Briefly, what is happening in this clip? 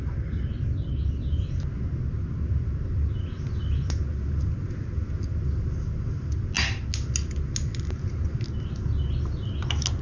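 Steady low rumble with faint scattered bird chirps.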